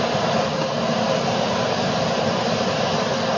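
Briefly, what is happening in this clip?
Steady background noise, an even low rumble and hiss with no distinct sound standing out.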